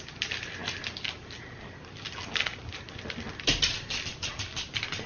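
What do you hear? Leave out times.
Irregular rustling and crinkling of plastic toy packaging and crinkly plush dog toys being handled.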